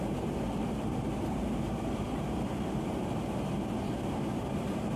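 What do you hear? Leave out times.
Siemens C651 electric train heard from inside the car while running between stations: steady wheel-on-rail running noise.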